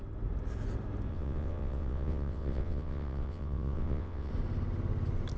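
Suzuki V-Strom motorcycle engine running steadily while riding at road speed, with a rush of wind and road noise on the microphone.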